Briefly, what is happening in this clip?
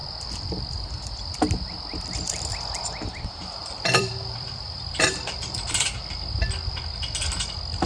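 Steady high-pitched insect chorus, with scattered metallic clinks and knocks as a chain is wrapped and fastened around a wooden utility pole.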